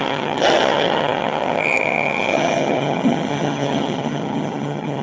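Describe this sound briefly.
Ice hockey play at a rink: a steady rush of skating and rink noise.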